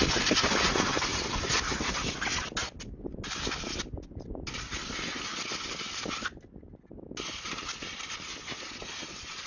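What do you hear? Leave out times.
Aerosol cleaner spraying into the CVT housing in repeated hissing bursts.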